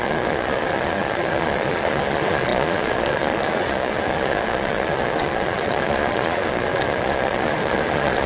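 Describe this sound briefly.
Steady rain pattering on a glass pane, an even hiss of many small drop impacts with no lulls.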